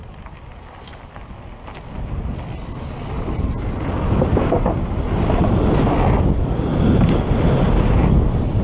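Wind rushing over a helmet-mounted camera and mountain-bike tyres rumbling over gravel, a wooden boardwalk and dirt, growing louder as the bike picks up speed downhill. Near the end a short whoop, rising then falling in pitch, cuts through.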